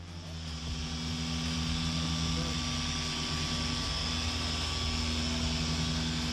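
A machine running steadily: a low drone holding several fixed tones, with a hiss above it, building over the first second.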